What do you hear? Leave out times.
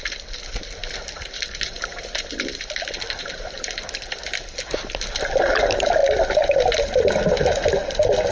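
Muffled water sounds heard through an underwater camera housing on a freediver.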